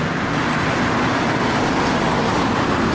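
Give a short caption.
Suzuki GSX250SS Katana's 250 cc inline-four running through an aftermarket Moriwaki exhaust, with a steady low drone.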